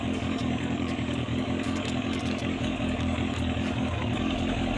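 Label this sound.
motorcycle engine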